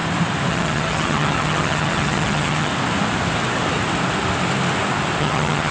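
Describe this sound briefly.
Steady hiss of heavy rain and tyres on a flooded road, heard from inside a moving car.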